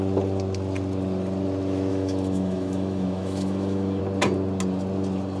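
A steady machine hum with several evenly spaced tones, with a few sharp metallic clicks over it as a bolt and washer are worked into a rear lower coilover mount; the loudest click comes about four and a half seconds in.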